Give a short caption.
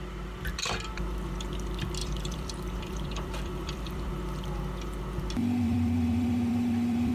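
Boiled ramen noodles being poured off and drained in a stainless mesh strainer: water pouring and splashing.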